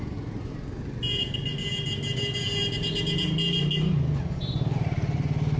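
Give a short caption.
Street traffic: a motorcycle engine running nearby.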